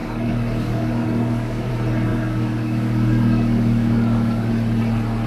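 Mercury 90 hp outboard motor running steadily at speed, a constant drone that holds one pitch.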